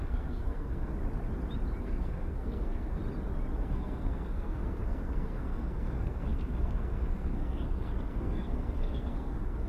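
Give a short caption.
Steady low outdoor ambient rumble, with faint, scattered high chirps of distant birds.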